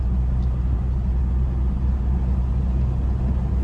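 Hemi-engined truck driving along a road, heard from inside the cab: a steady, loud, low engine and road drone.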